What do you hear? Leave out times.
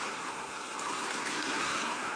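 Ocean surf: waves breaking and washing in.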